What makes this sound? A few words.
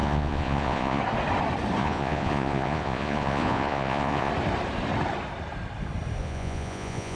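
train horn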